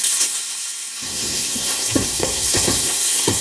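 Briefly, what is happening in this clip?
Wooden spoon stirring and scraping onions and spice paste around an aluminium pan as the masala sizzles, with a few sharp knocks of the spoon against the pan.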